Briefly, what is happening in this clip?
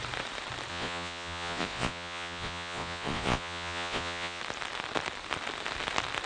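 Steady rain, neither hard nor light, pattering on a tarp overhead and on the wet forest floor, with many sharp single drops dripping from the tarp's edge.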